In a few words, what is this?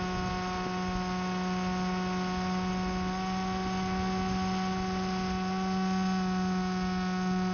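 drone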